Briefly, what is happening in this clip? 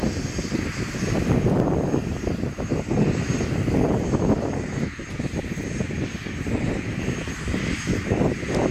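Softex V-24 light aircraft flying overhead and away, its propeller engine droning under a wavering, noisy rumble.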